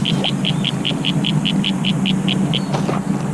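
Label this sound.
animal call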